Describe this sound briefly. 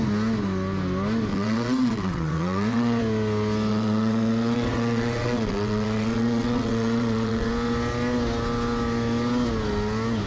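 Snowmobile engine running under changing throttle while carving through snow, its note rising and falling again and again.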